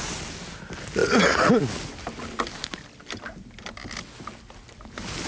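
Scattered light clicks and taps of fishing tackle being handled on a boat, with one short, louder pitched sound falling in pitch about a second in.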